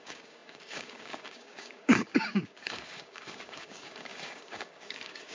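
A small gear bag being opened and rummaged through by hand: scattered rustling and light clicks of items being handled, a longer hissing rustle near the end. A man mumbles briefly about one and a half seconds in.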